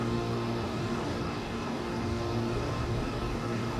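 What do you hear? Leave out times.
A steady machine hum with hiss: a constant drone holding several steady tones, unchanging throughout.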